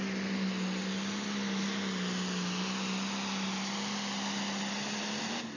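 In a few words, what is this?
tractor engine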